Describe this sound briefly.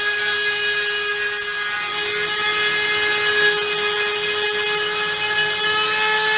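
Rotary-tool spindle of a desktop CNC milling machine running at high speed as its engraving bit cuts into a board.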